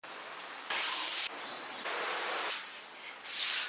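A steady hissing rush like flowing water, with a louder burst of hiss that starts and stops sharply about a second in and a second louder surge that swells and fades near the end.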